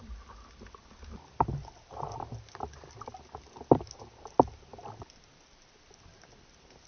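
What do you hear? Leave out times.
Underwater sound picked up by a diver's camera.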